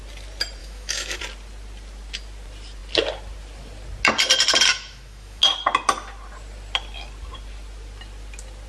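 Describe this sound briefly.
Table knife clinking and scraping on a ceramic plate and in a glass jam jar while spreading cream cheese and jam on toast: scattered sharp taps and short bursts of scraping, over a faint steady low hum.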